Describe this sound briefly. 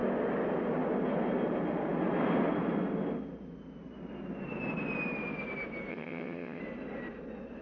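Lockheed F-104 Starfighter's General Electric J79 turbojet running up on the ground: a steady rushing roar with a high whine that climbs in pitch as the sound builds.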